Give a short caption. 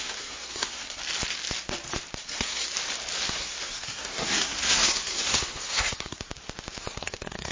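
Clear plastic wrapping crinkling and crackling as it is pulled and bunched off a large fabric bag.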